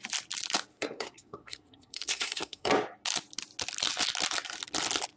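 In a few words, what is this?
foil wrapper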